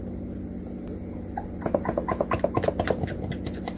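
Wooden spoon mixing mayonnaise into flaked tuna in a bowl: a run of quick, irregular soft clicks and taps starting about two seconds in, over a low steady hum.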